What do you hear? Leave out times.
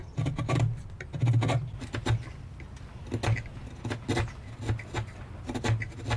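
A steel chisel cutting and paring out a mortise in a wooden beam by hand, the blade biting and levering out chips.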